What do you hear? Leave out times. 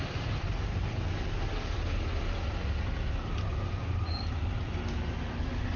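Steady low background rumble that swells and eases.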